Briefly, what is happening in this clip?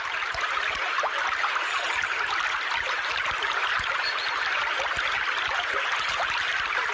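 Shallow rocky stream flowing over and around stones, a steady rush of running water.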